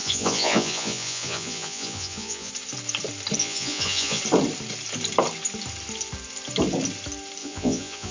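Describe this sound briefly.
Sliced onions sizzling in hot oil in a nonstick pan, stirred now and then with a wooden spoon.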